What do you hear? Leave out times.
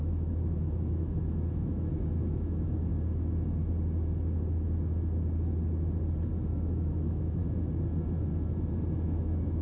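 Airliner cabin noise in flight: the steady drone of the engines and airflow, a deep even hum with a few faint, steady high tones above it.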